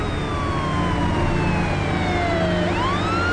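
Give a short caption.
Emergency vehicle siren wailing.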